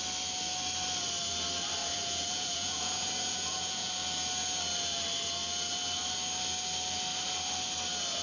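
Pneumatic die grinders running together in a steady high whine over a hiss of air, the main tone dipping slightly now and then.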